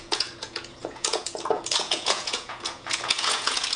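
Hands working the plastic wrapping off a small clear plastic tarantula enclosure: a dense run of small clicks and crackles, busier from about a second in.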